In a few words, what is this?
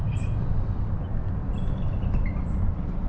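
birds, boat motor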